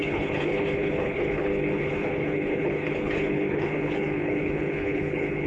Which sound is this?
Washing Machine Empty and Spin (contact mic)
Washing machine emptying out and doing a spin cycle, recorded with a contact mic.
Mono, contact mic (JrF)
contact-mic, spin-cycle, washing-machine